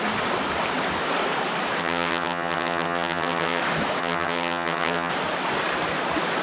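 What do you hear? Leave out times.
Steady rushing of a small river flowing over a shallow riffle.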